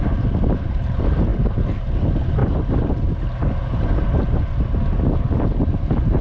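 Wind buffeting the microphone on an open fishing boat: a steady, gusting low rumble.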